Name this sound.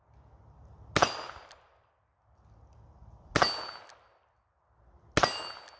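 revolver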